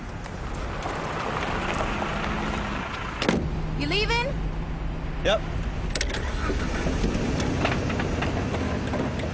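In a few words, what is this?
car engine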